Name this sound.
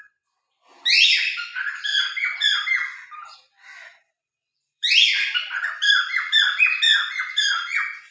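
cockatiel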